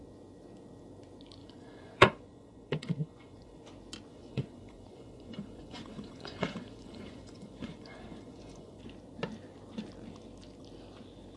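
Dal poured from a steel bowl onto plain rice on a steel plate, with a sharp knock about two seconds in and a few smaller clicks just after. Then fingers mix the rice and dal by hand: soft wet squishing with light taps on the plate.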